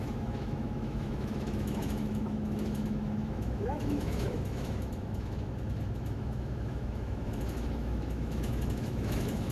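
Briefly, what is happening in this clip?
Mercedes-Benz Citaro single-deck bus heard from inside the passenger saloon while under way: a steady low engine and drivetrain drone that rises and falls several times with the bus's speed. Occasional knocks and rattles from the interior fittings come through.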